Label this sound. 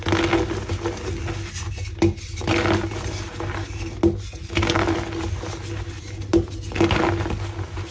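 gym chalk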